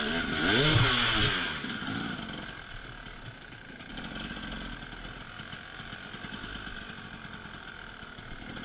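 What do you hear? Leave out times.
Husaberg TE300 two-stroke single-cylinder enduro bike being ridden, its engine revving up and down in repeated bursts.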